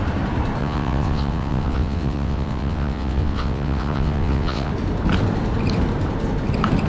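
Steady wind and road noise on a bicycle-mounted camera while riding, with car traffic mixed in.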